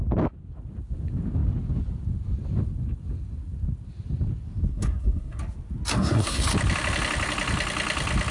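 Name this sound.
tractor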